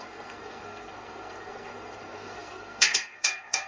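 A steady hiss, then four sharp knocks in quick succession about three seconds in: utensils striking the stainless steel brew kettle.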